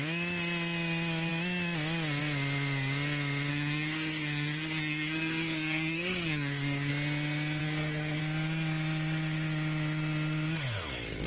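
Stihl MS880 two-stroke chainsaw revved to full throttle and cutting through a large log, the engine holding a steady high pitch under load with a brief dip about six seconds in. Near the end it drops back toward idle, then gives one short blip of throttle.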